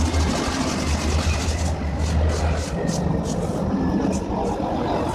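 Paintbrush scrubbing wet paint onto a styrofoam board in quick scratchy strokes, over a low engine-like hum that fades about halfway through.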